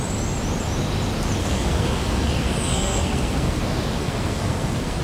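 Outdoor ambience of soft wind with small birds calling: thin, high calls that slide downward, three times (near the start, in the middle and at the end), with fainter lower chirps between them.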